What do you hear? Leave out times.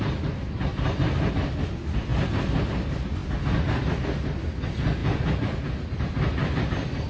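Freight train of tank cars rolling past: a steady, loud rumble of steel wheels on rail.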